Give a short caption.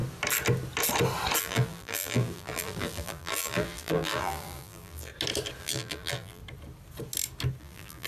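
Hand ratchet wrench clicking in short runs while bolts on a pedal extender bracket are tightened, with metal clinks of the tool against the hardware.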